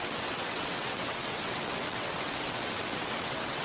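Steady background hiss of room tone and microphone noise, with no distinct sounds.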